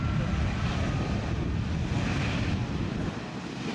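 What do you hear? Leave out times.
Airbus A320 jet engines running loud and steady as the airliner rolls along the runway, with a faint whine over a low roar.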